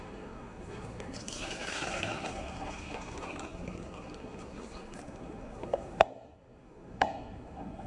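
Water poured into a clear plastic beer mug, splashing as it fills. In the second half come two sharp knocks about a second apart.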